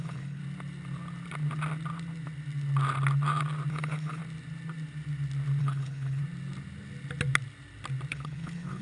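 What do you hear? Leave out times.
Muffled underwater sound picked up by a GoPro sealed in its housing on a deep-drop rig: a low hum that wavers slowly.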